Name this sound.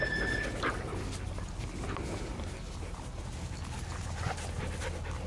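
dog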